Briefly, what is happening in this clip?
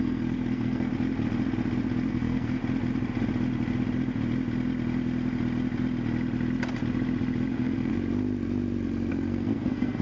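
Motorcycle engine running while riding, heard close up from a camera mounted on the bike. Steady for most of the time.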